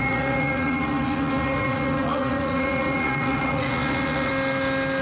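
Ship's mooring winch running to haul in a mooring line: a steady machinery hum with a constant whine of several fixed tones, unchanging in pitch or loudness.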